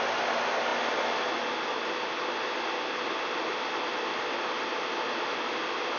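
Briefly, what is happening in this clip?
Air-conditioning condenser units running.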